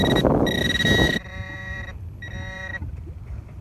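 A metal-detecting pinpointer pushed into beach sand sounds a steady high beep for about a second and a half, with a brief break, over the scrape of sand. Two shorter, buzzier beeps follow, signalling a metal target in the sand.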